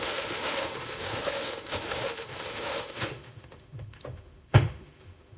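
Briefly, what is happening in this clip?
Plastic bag of green beans crinkling as it is handled and opened.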